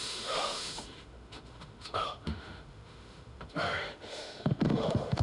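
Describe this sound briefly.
A person vomiting into a toilet.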